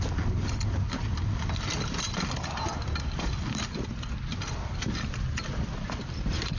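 Irregular clicks and knocks of harness hardware as hames are fitted onto a draft horse's collar and handled, over a low steady rumble.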